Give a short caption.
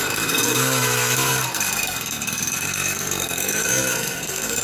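Suzuki AX100 motorcycle's small single-cylinder two-stroke engine running as the bike is ridden slowly, its revs rising and falling throughout.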